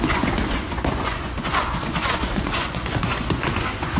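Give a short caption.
Show-jumping horse cantering on the sand footing of an arena: a quick, uneven run of hoofbeats.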